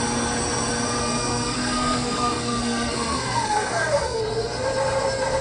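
Stand mixer's motor running with a rotary shredder attachment, shredding zucchini: a steady whine whose pitch drops a little over halfway through and then holds lower.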